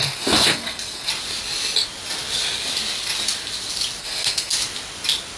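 A few scattered light clicks and a knock as a plant and gravel are handled and lifted out of a small aquarium; the loudest knock comes about half a second in.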